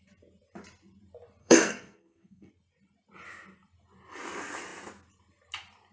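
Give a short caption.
Close-up eating sounds: wet chewing and small mouth clicks from a mouthful of sauced sea-snail meat.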